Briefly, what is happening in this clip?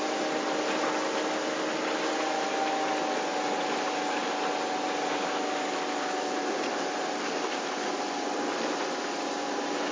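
Thundercraft Nuova 220 motorboat's engine running steadily under a haze of wash and hull noise.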